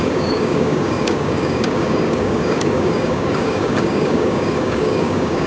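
Steady mechanical whirring of a self-stirring BOD probe's stirrer motor running in the sample bottle while the dissolved oxygen reading settles, with faint irregular ticks over it.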